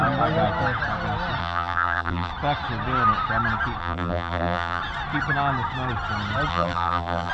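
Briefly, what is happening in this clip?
A large flock of snow geese calling overhead.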